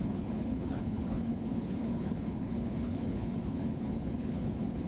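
Steady low cabin rumble of an Airbus A380 on its descent to land, heard inside the cabin beside the wing: noise of its Rolls-Royce Trent 900 engines and the rushing air, with a faint steady drone underneath.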